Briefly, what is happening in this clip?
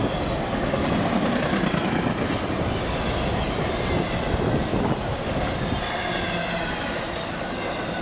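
Empty intermodal spine and flat cars of a Union Pacific freight train rolling past, their wheels running on the rails with a steady, loud rumble.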